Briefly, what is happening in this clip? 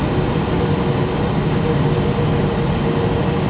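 Airbus A320's IAE V2500 turbofan engines running steadily at low power, a constant hum and whine heard through the cabin wall.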